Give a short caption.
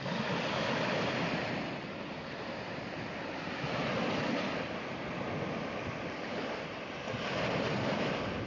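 Small sea waves breaking in the shallows and washing up a sandy beach.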